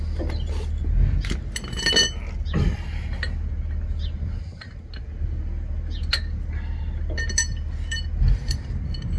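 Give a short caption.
Metal tools and truck hub parts clinking and knocking together during hub and brake work, several strikes ringing on briefly, over a steady low hum.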